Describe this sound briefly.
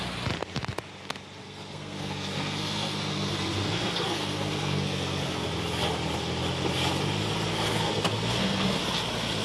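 Toyota Tacoma pickup's engine revving up and down as it drives through a shallow river, with water splashing around its tyres.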